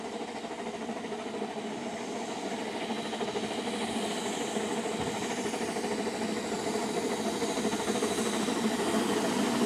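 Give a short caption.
Ffestiniog Railway narrow-gauge steam locomotive hauling a train of carriages, working with smoke at the chimney, its running noise growing steadily louder as it approaches.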